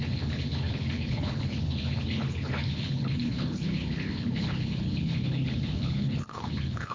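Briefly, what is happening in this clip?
A steady rushing background noise with scattered small crackles and clicks, the crackles from a crispy fried corn fritter being torn apart by hand.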